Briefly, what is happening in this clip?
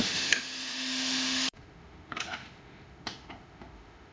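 Thinly sliced pork belly sizzling in a hot pan while it is stirred with a wooden spoon, with scattered scraping clicks.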